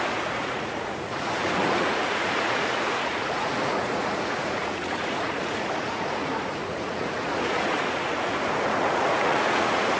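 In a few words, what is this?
ocean surf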